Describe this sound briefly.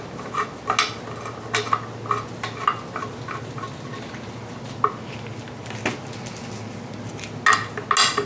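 Scattered light metallic clicks and clinks as the front timing cover of a 4.8 V8 engine, with its new gasket and seal, is worked into place on the block by hand.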